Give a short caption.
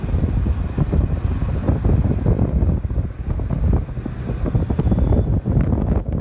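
Wind buffeting the microphone of a moving two-wheeler, a loud gusty low rumble, with the vehicle and surrounding road traffic running underneath.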